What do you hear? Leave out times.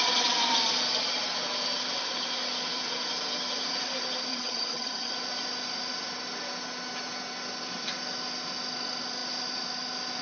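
Hydraulic concrete wall saw.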